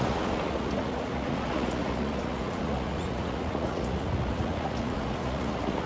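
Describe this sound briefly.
Steady wash of sea surf, with a faint low hum underneath.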